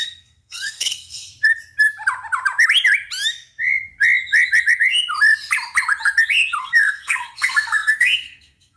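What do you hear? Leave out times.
White-rumped shama (murai batu) singing loud, varied phrases of whistles and rapid chattering notes, packed with mimicked calls.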